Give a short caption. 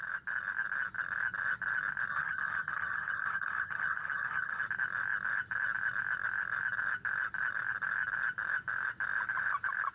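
American toad trilling: one long, unbroken, high trill, the male's advertisement call.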